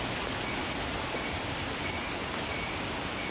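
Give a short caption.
Steady rain falling.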